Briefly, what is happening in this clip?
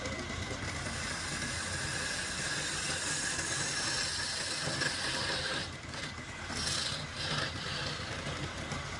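Wood lathe running steadily with a constant high whine, while a hand-held turning tool scrapes and cuts the spinning wood.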